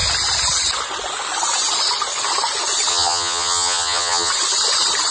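A stream running over rocks, with a loud high insect buzz on top that drops away briefly about a second in and swells back.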